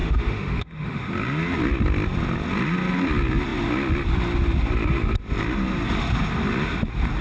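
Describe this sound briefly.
A 450-class race quad's single-cylinder four-stroke engine running hard around a motocross track, revving up and down continually through corners and straights.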